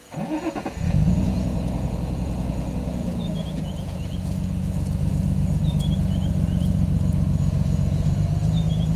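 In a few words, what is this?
vehicle engine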